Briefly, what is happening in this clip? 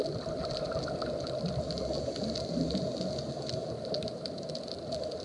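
Steady, muffled underwater noise picked up through an action camera's waterproof housing, with fine scattered clicks and crackles and a few sharper ticks.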